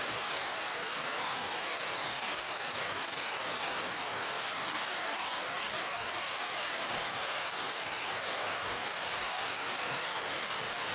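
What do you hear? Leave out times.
Meat, pork skin and an egg sizzling in their own fat on a hot stone over a fire: a steady hiss.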